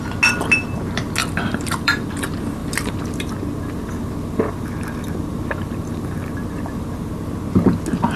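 Heavy glass water mugs clinking a few times in the first two seconds, with brief high ringing, then water being drunk from them; a few knocks near the end.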